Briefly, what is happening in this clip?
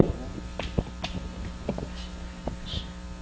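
Handheld microphone being handled: sharp knocks and thumps over a steady electrical hum.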